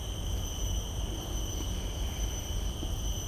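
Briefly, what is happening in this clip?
A steady insect chorus in the style of crickets: a continuous high-pitched drone at two fixed pitches that never breaks. A constant low rumble sits underneath.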